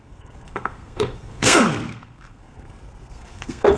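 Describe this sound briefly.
Hammer blows on a hand impact driver set on the cylinder head bolts of a small engine, trying to break them loose.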